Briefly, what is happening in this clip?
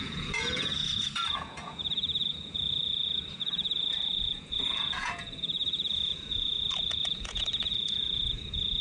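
A cricket chirping in a steady, pulsing trill, with a few sharp clicks and knocks.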